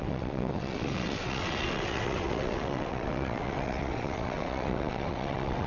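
Road traffic passing close by at a busy intersection, cars and a heavy truck, making a loud, steady rumble of engines and tyres. It gets brighter and hissier about half a second in.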